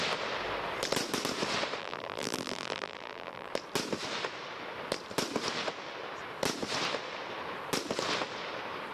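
Royal Fireworks 'Modern Age' consumer firework firing shot after shot. Sharp bangs come about once a second or a little more, some in quick pairs, over a continuous crackling hiss from the bursting stars.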